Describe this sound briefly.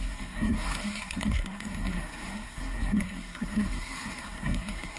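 Small Sabot dinghy's hull slapping through choppy waves.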